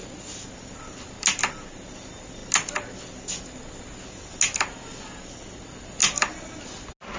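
Four sharp, separate key clicks from a Quantum QHM9800 mechanical keyboard with blue switches, each followed by a softer click as the key comes back up. One key is pressed again and again, about a second or two apart, to change the backlight mode.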